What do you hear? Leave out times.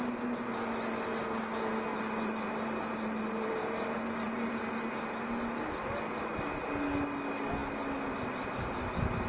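Truck engine and hydraulics running steadily while a Landoll tilt-bed trailer lowers a shipping container, with a faint high whine and held tones that shift in pitch now and then.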